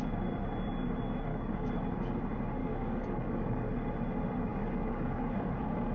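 Steady road and tyre noise heard inside a moving Tesla Cybertruck's cabin, an even rumbling hiss with no engine note.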